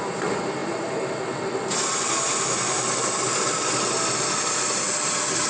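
Semi-automatic tube cutting machine running; about two seconds in a loud, steady high-pitched hiss starts suddenly and holds on.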